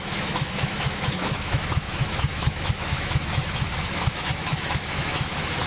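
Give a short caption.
Band sawmill's drive engine idling steadily with a fast, even chugging pulse, the mill running without cutting.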